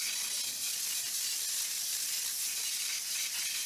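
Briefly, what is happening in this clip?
Compressed-air blow gun hissing in one long blast with a few brief dips, clearing mouse-nest debris out of the cooling fins on the cylinder head of a Polaris Trail Boss 250 engine.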